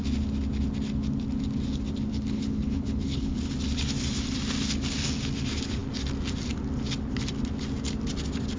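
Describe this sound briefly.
Paper towel rubbing old thermal paste off a laptop CPU, and a clear plastic clamshell tray being handled: faint rustling and wiping with scattered sharp clicks, over a low steady hum.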